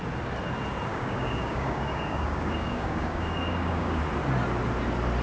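City street traffic with a vehicle engine rumble that grows louder about halfway through. A short high beep repeats about once every 0.7 s through the first half, then stops.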